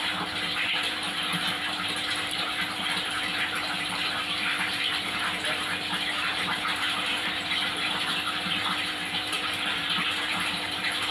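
Steady background hum with a constant hiss and faint rapid crackles, unchanging throughout.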